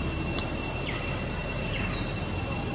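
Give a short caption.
Outdoor ambience of insects droning at a steady high pitch.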